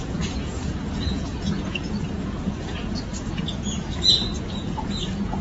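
Light autumn rain dripping onto earthenware sauce jars, with small birds chirping in short high notes; one louder chirp comes about four seconds in.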